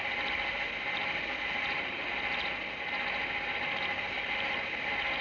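Metal-turning lathe running: a steady mechanical whirr and hiss with a constant hum tone and faint occasional ticks.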